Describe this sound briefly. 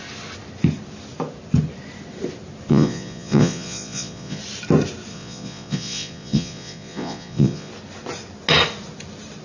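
Rolling pin working pie dough on a countertop.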